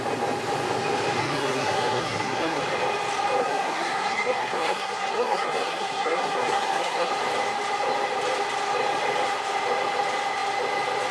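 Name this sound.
freight train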